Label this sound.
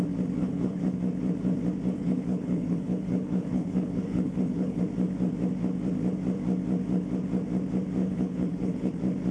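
motorcycle engine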